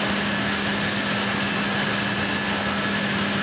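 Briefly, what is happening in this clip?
Busellato JET 200 RT CNC router running a machining pass on a cabinet end panel: a loud, steady machine noise with a strong hum and a fainter high tone, and a few brief clicks along the way.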